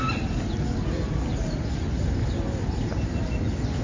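Open-air lakeside ambience: a steady low background rumble with faint, scattered bird calls.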